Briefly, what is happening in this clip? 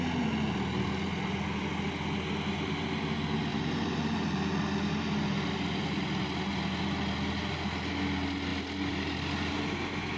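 Sonalika DI-50 RX tractor's diesel engine running under load as it works through deep paddy-field mud, its engine speed rising and falling several times.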